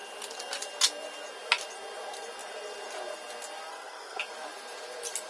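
Scattered light clicks and taps of a motorcycle's plastic cover and fittings being handled and pushed back into place, a few sharp ticks standing out over a faint steady background.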